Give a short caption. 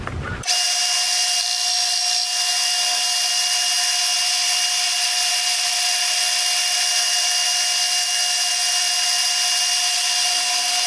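Bench-top power sander running steadily with a constant whine while a stick frame is held against it, sanding the stick ends.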